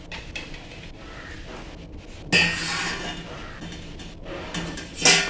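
Steel spoon clinking and scraping against stainless steel vessels as boiled eggs are lifted out of the pot and dropped into a bowl of cold water, with two louder clatters, about two and a half seconds in and near the end.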